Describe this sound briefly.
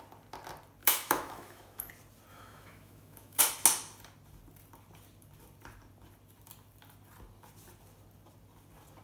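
Sharp clicks and snaps of a screwdriver working at stubborn chips on a circuit board inside a metal set-top box chassis.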